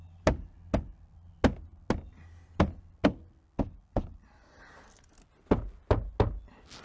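Plastic door trim panel of a 2009 Hyundai Elantra being struck by hand to snap its retaining clips into the door: about a dozen sharp knocks at uneven intervals, with faint scraping between.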